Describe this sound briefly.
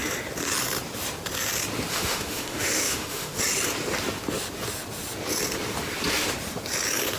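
Scissors trimming the seam allowance of a sewn fabric bag lining: faint, irregular snips, many short cuts one after another.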